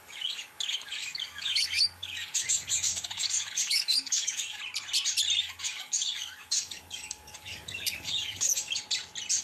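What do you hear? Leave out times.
Budgerigar chatter: a continuous run of quick, high chirps and warbles with no pause.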